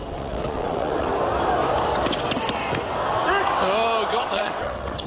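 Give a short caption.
Tennis rally.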